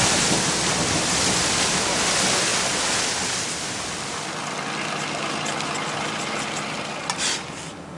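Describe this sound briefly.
Wind buffeting the microphone and water rushing aboard a moving boat, with a low steady hum beneath.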